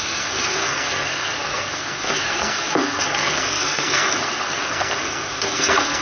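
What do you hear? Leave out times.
Mutton pieces and ginger-garlic paste sizzling in hot oil in a karahi, stirred with a wooden spatula. A steady sizzle with a few faint clicks of the spatula against the pan.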